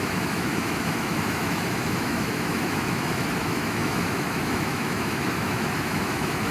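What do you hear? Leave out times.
Steady, unbroken rush of flowing river water.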